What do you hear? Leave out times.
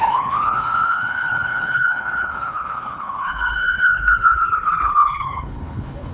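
Emergency vehicle siren wailing in slow sweeps.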